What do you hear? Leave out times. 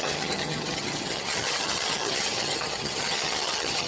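A multi-spindle drilling machine boring spoke holes in the flange of a cast aluminium motorcycle wheel hub: a steady hiss of drilling with many small metallic ticks.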